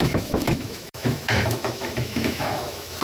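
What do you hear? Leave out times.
A hand beating thick flour-and-jaggery batter in a stainless steel bowl.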